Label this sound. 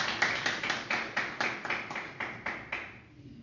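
clapping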